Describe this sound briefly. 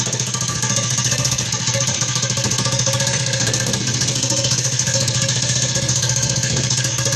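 Custom motorcycle engine running at a steady idle.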